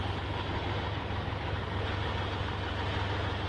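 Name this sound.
siren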